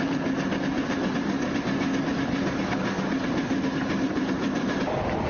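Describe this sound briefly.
Narrow-gauge Px48 steam locomotive under way, heard from its front end: a loud, steady running noise of the engine working and the wheels on the rails.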